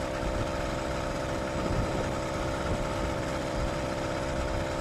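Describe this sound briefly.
Small engine of a motorized bicycle running steadily at an even cruising speed, its pitch holding constant.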